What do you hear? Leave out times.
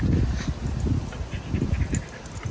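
A dog panting and moving about on grass.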